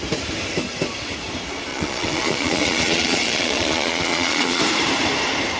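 Passenger coaches of a departing train rolling past close by. The wheels clack over the rail joints at first, then give way to a louder, steadier rumble with a held high tone in the middle, which fades as the last coach moves away near the end.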